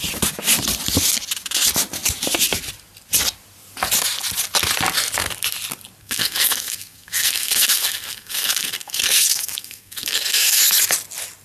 Sound effects > Objects / House appliances
Paper Crumple and Shuffle
Sound of different paper crumples and shuffling and general moving around. Recorded for infographics with text sliding in and out in grungy style.
book, close, crumple, cut, foley, grunge, infographic, magazine, newspaper, noise, page, paper, rip, ripping, rough, rustle, sheet, shuffle, tear, tearing, text, texture, up